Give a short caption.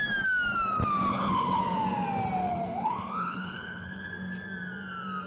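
Fire engine siren wailing.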